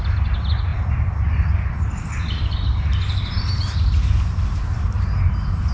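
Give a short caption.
Woodland birds calling and singing, many short chirps overlapping throughout, over a steady low rumble.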